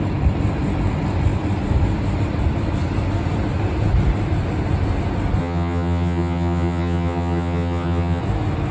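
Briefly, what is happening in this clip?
Steady low hum and hiss, like a fan or air conditioner running.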